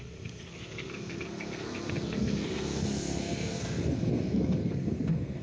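A small engine running, growing steadily louder over several seconds, loudest in the second half, then easing off slightly near the end, like a vehicle approaching and passing.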